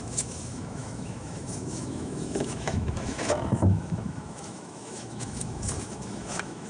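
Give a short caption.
Low rustling handling noise from a hand-held camera being carried.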